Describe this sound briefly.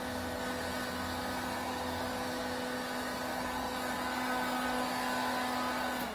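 Electric heat gun blowing hot air: a steady rush of air with a motor hum.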